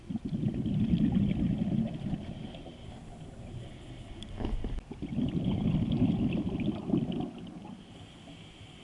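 Scuba regulator exhaust bubbles, heard underwater: two long bursts of bubbling about five seconds apart, each one exhalation of the diver's breathing, with a sharp click between them.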